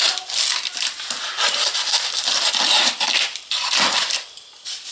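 Clear plastic document pouch on a cardboard shipping box crinkling and rustling under a hand, in irregular bursts that die down near the end.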